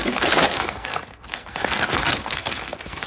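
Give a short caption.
A brown paper mailer being torn open and handled, with irregular crinkling and tearing of paper.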